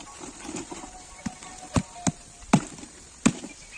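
Machete chopping into a whole jackfruit: about five sharp strokes, the two loudest a little past the middle.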